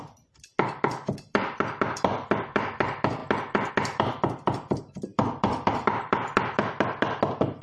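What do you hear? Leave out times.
A large kitchen knife chopping raw meat fast on a wooden cutting board.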